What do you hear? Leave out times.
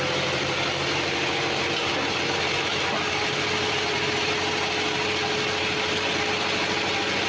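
Band sawmill running steadily while its blade saws through a large sengon (Albasia) log: a continuous, unchanging machine drone with a steady hum.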